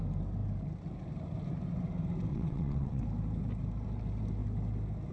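Boat engine running steadily: a low, even drone.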